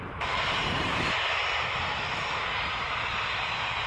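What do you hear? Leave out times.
Rolls-Royce RB211-524D turbofans of a Boeing 747-200 freighter running at low thrust as the jet taxis.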